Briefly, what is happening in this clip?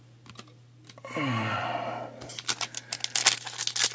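Foil Pokémon booster pack wrapper crinkling and tearing open.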